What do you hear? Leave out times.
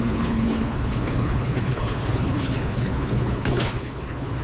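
A steady low mechanical hum.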